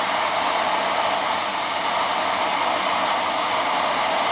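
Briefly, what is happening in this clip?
Homemade turbocharger-based turbojet engine running loud and steady.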